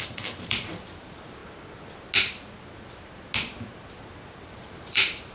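Red rocker switch on an IEC kettle-lead power inlet being flicked: four sharp clicks, a faint one about half a second in and three louder ones roughly a second and a half apart.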